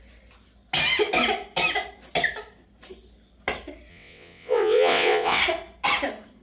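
Coughing and spluttering from the chilli heat of double-spicy hot chicken cup noodles: a run of short coughs about half a second in, one more near the middle, and a louder run of coughs with a strained vocal sound about four and a half seconds in.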